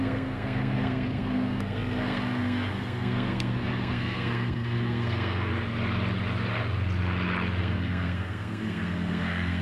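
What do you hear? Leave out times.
Low-flying Avro Lancaster bomber with an escorting Spitfire and Hurricane passing overhead, their piston engines, the Lancaster's four Rolls-Royce Merlin V12s among them, making a steady throbbing drone.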